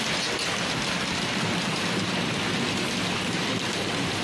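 OO gauge model freight wagons rolling along the track in a steady whirr, with a few clicks as wheels pass over rail joints.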